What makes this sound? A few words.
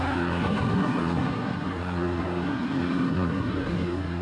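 mower engine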